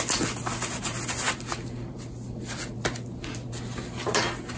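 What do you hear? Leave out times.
Small metal clicks and scrapes of a hole saw, its arbor and pilot bit being handled and screwed together by hand.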